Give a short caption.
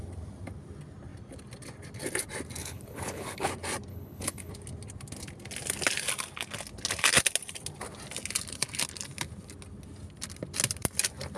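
Plastic wrap and packing tape crinkling, crackling and tearing on a cardboard box as it is handled and unwrapped, in irregular rustles and sharp crackles, over a low steady hum of the car.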